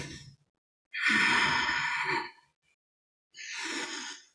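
A woman breathing audibly while holding a yoga back bend: one long breath about a second in, then a shorter, fainter one near the end.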